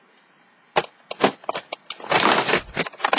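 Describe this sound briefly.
Cardboard advent calendar door being pushed open and torn, with crackling and tapping as the small item inside is pulled out and handled. The sounds come as short bursts and clicks.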